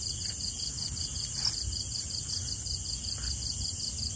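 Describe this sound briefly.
Night insect chorus: a steady, fast-pulsing cricket-like trill.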